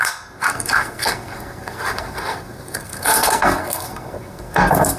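Ace A527 hardened-steel padlock being worked out of its cardboard retail package: a series of short, irregular rustles and scrapes of card with metal clinks from the lock, the longest about three seconds in.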